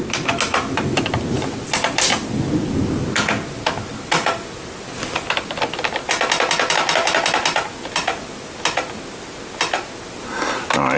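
Computer keyboard being typed on: scattered single keystrokes at first, then a fast run of keystrokes, about eight a second, lasting nearly two seconds, followed by a few last taps.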